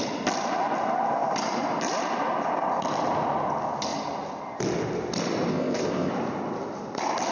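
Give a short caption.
Racquetball rally.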